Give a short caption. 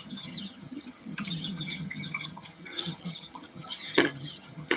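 A person biting at his fingernails close to the microphone: faint, irregular small clicks and wet mouth noises.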